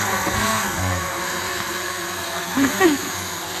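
Quadcopter drone flying close by: a steady propeller buzz whose pitch wavers at first, then holds steady.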